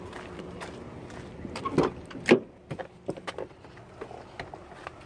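A pickup truck's cab door being opened and shut as someone climbs in: two loud knocks a little over one and a half seconds in, the second and louder one the door closing, followed by a few small clicks and rustles inside the cab.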